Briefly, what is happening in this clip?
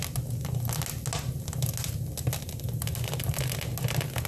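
Hinoki cypress wood burning, crackling with frequent sharp pops over a low steady hum.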